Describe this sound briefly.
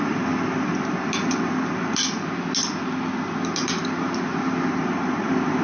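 Coffee poured from a carton over ice cubes in a glass, with a handful of sharp clicks and cracks from the ice.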